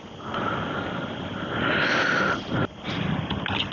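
A faint breath through the nose, swelling and fading over about two seconds, then a few soft computer keyboard key clicks near the end.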